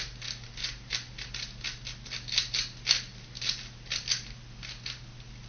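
Plastic 4x4 puzzle cube being turned quickly by hand: a fast, irregular run of sharp clicks and clacks, several a second, as the layers are turned and snap into place.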